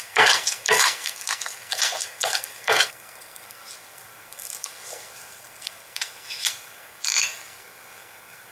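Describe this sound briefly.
Kitchen knife cutting meat on a cutting board.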